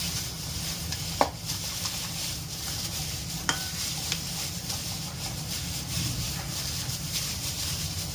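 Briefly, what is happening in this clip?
Pork chops being squished and turned by hand in a soy-sauce marinade in a stainless steel bowl, with a scattering of short sharp clicks as meat or hands knock the bowl, over a steady hiss.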